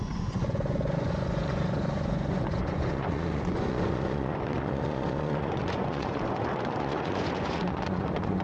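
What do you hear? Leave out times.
Motorcycle running at speed, engine hum steady under heavy wind buffeting on the microphone.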